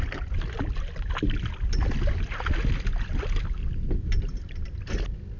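A hooked redfish thrashing at the surface beside a boat hull, making a run of irregular splashes, with wind rumbling on the microphone.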